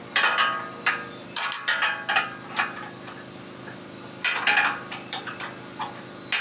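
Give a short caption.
Metal clinking and tapping of small parts and hand tools being handled while parts are taken off the cylinder head of a small overhead-valve engine.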